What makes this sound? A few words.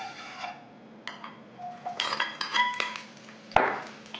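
frying food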